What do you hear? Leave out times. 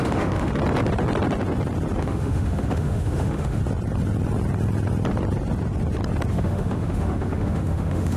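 Harley-Davidson V-twin motorcycle engine running steadily at road speed, heard from on the bike, with wind rushing over the microphone.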